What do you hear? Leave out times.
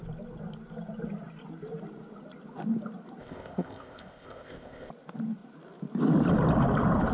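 Underwater.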